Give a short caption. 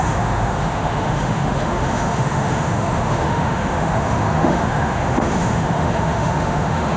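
Outdoor ambience.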